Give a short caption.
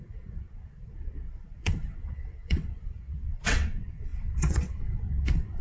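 Keystrokes on a computer keyboard.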